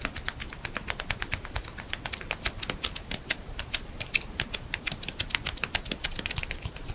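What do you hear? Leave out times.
Rapid thumb taps on a smartphone's glass touchscreen.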